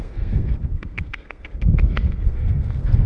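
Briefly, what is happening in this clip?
Wind buffeting the microphone in long gusts, over steps and scuffs through dry grass and field stubble.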